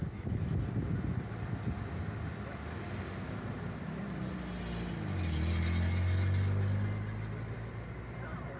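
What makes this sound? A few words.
traffic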